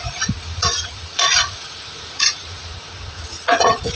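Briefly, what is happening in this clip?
A spoon knocking and scraping against a bowl as chopped meat is tipped from it into a cooking pot.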